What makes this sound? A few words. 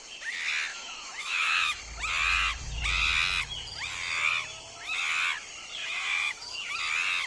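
chimpanzee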